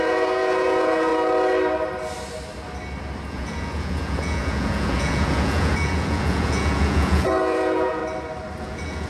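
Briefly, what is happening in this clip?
Multi-chime air horn of a Norfolk Southern GE D9-44CW diesel locomotive sounding five blasts for a grade crossing, over the steady rumble of the approaching freight train.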